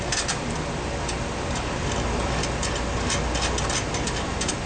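ProCut EZ label finishing machine humming steadily, with scattered light, irregular clicks and ticks over it.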